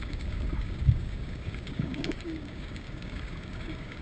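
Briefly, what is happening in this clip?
Underwater ambience heard through a waterproof camera housing: a faint low rumble of water with scattered faint clicks.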